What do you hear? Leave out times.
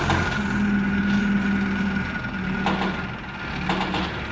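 Diesel engine of an Escorts 12-ton Hydra pick-and-carry crane running under load as it lifts concrete blocks onto a lorry, its level swelling and easing with the work.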